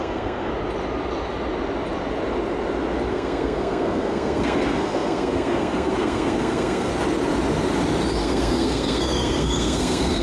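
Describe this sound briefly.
A Bombardier R62A subway train pulling into a station: a steady rumble of steel wheels on rail with sharp clacks over rail joints, and high, wavering squeals as it brakes.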